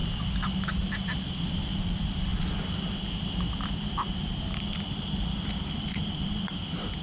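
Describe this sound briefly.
Steady chorus of night insects such as crickets, a continuous high-pitched trill.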